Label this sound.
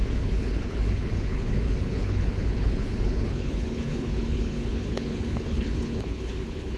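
background noise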